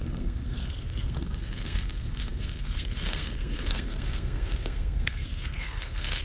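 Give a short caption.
Dry pine needles and grass crackling and rustling in short irregular bursts, stirred by a cat's paws and a person's shoes.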